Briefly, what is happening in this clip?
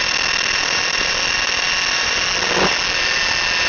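Thunder Tiger Titan X50 electric RC helicopter in flight, heard from on board: a steady high whine from its electric motor and drivetrain, held at a constant pitch. A few soft knocks come through now and then.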